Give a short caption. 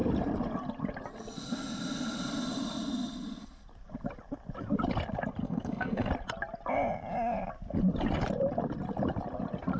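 A scuba diver breathing through a regulator underwater.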